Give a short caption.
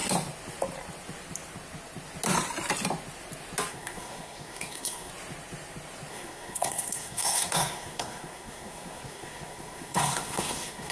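Steel spoon stirring thick porridge in a steel pot, clinking and scraping against the pot's sides in scattered bursts of clicks and knocks.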